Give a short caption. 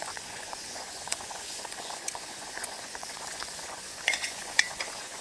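Campfire pot of water with cut potatoes coming to the boil, hissing and sizzling steadily.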